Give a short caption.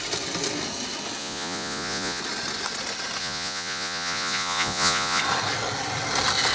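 Plarail battery-powered toy trains running on plastic track: small motors whirring, with irregular clicks and clatter from the wheels and track joints.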